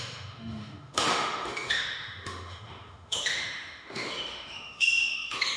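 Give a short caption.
Badminton rackets striking the shuttlecock in a fast doubles rally.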